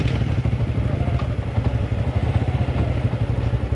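Small motorcycle engine running steadily at low revs, a fast even putter.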